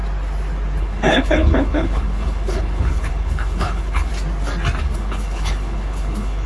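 A Shiba Inu and a raccoon play-wrestling: dog panting and scuffling with scattered light clicks, and one short, louder cry about a second in.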